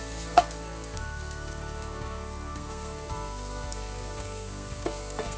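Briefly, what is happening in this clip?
Sliced garlic sizzling gently in hot oil in a nonstick wok.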